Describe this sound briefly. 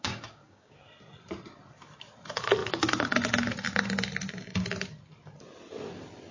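A thick, foamy blended drink poured from a blender jug into a glass mug.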